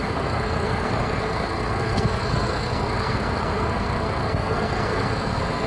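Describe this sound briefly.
Landed medical helicopter running on the ground, a steady engine noise with a faint high whine over it.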